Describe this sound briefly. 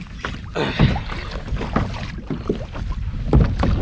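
Small waves lapping and slapping irregularly against a kayak's hull, with wind gusting on the microphone.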